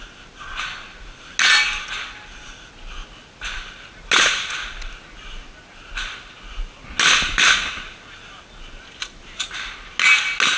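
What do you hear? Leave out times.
Gunshots from competitors firing on the range.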